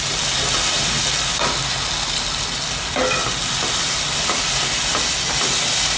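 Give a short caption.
Onions, green chillies and ginger-garlic paste sizzling in oil in a nonstick kadai while a slotted wooden spatula stirs and scrapes the pan.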